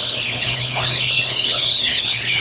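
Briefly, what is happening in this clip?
Several caged oriental magpie-robins (kacer) singing at once: a dense, continuous chorus of rapid, high whistled phrases, over a low steady hum.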